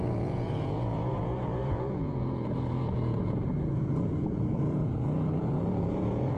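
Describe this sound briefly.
Racing lawn mower's engine at full race pace, heard from on board.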